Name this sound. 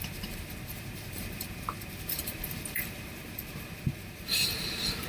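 handling noise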